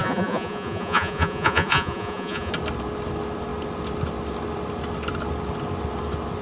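Small clicks and taps of a hex key, screw and 3D-printed plastic part being handled against a 3D printer's metal frame: a quick cluster of sharp clicks about one and a half seconds in, the last one the loudest, then faint scattered ticks over a faint steady hum.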